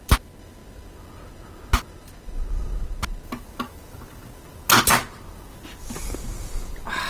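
A few sharp single knocks and taps, then two loud knocks close together about four and a half seconds in, followed by a short scraping rustle near the end.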